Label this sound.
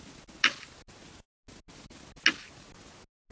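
click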